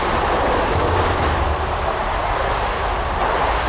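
Indoor swimming pool ambience: a steady wash of water noise from swimmers moving and splashing in the pool, with a low rumble underneath.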